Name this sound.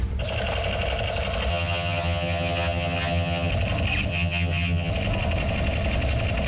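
gunfire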